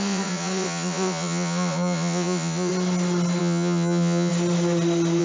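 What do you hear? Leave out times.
Corded DeWalt random orbital sander running at full speed while sanding a rough, weathered wooden board. It gives a steady motor hum with a sanding hiss, and the pitch sags very slightly under load.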